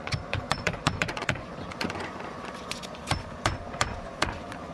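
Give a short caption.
Hammer driving nails through the metal flange of a roof intake vent into the deck, in bursts of quick strikes with short pauses between.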